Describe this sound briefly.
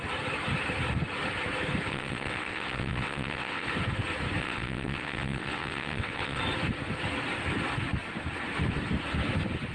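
Motorcycle riding at speed: wind buffeting the microphone over a steady rush of road and engine noise.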